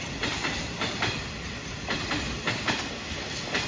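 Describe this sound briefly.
Freight train of stanchion wagons rolling past on the adjacent track: a continuous rumble with wheels clattering over rail joints.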